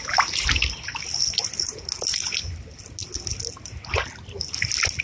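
A wet nylon cast net being handled on grass: irregular dripping and wet rustling with short crackling clicks.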